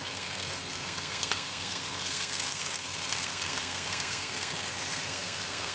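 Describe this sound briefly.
Pork, shimeji mushrooms and onion sizzling in a frying pan as they are stir-fried with chopsticks, with a few sharp clicks of the chopsticks against the pan.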